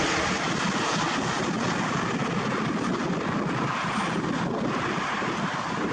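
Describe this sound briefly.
Light helicopter flying overhead, a loud steady engine and rotor noise.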